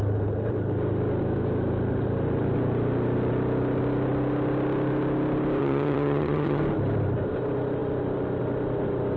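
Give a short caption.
Motorcycle engine heard from on board while riding, pulling up in pitch as it accelerates.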